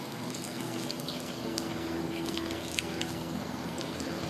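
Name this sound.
crow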